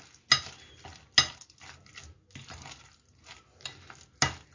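A bare hand squishing and mixing thick, wet ground-rice and curd batter with chopped vegetables in a glass bowl: a string of short wet slaps and squelches, irregularly spaced, the loudest about half a second in, about one and a half seconds in and near the end.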